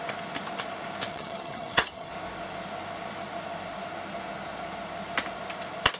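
A few scattered computer keyboard key presses entering a command, the sharpest about two seconds in and two more close together near the end, over the steady hum of computer fans.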